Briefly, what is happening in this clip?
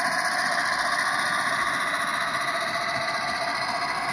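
Model grain train's hopper wagons rolling past on the layout track.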